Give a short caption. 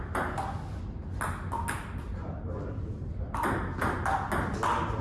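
Table tennis rally: the celluloid-type ball clicking off rubber paddles and bouncing on the table in quick sharp ticks.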